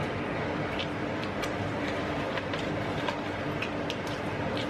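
A steady machine hum over constant noise, with scattered light clicks.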